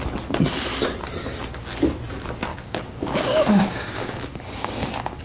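Arm-wrestling match played back from a 45 rpm record: scattered knocks and shuffling in a small room, with a short strained vocal sound a little past halfway.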